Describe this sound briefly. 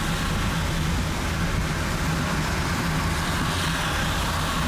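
Car driving through heavy rain: steady road and rain noise over a low, even hum.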